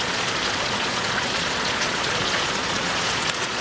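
Chicken pieces sizzling and bubbling in oil and their own juices in a pan on the stove: a steady hiss with fine crackles.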